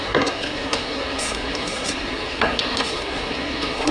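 Steady spraying hiss of cleaner being sprayed around the repaired oil pan drain plug, with a few short sharp clicks.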